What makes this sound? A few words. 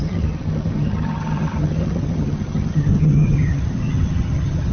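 kindling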